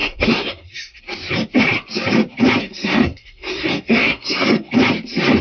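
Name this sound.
wood file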